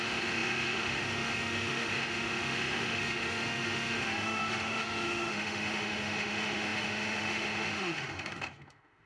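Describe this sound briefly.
Philips electric mixer grinder with a steel jar blending mango, milk and ice cubes: the motor runs steadily at high speed, its pitch briefly sagging a few times under the load.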